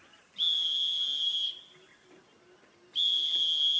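Two long, steady, high whistles of about a second each, the second following about two and a half seconds after the first.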